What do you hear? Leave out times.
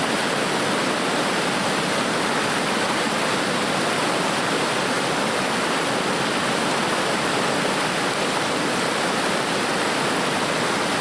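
River rapids, whitewater rushing steadily over rocks.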